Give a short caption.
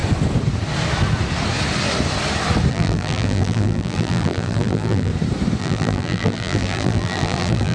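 Twin-engine jet airliner's engines at takeoff thrust: a loud, steady rushing roar, with wind buffeting the microphone.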